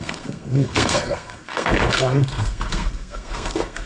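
Low, indistinct voices with scuffs and knocks of footsteps over a rubble-strewn floor, including a thunk about two seconds in.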